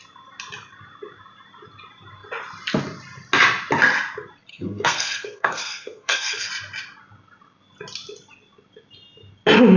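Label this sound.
cutlery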